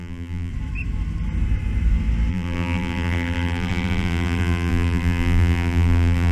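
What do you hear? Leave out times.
A large pack of motorcycles riding together through city streets, engines running and rising and falling, with the rider's own Honda CB600F Hornet's inline-four among them.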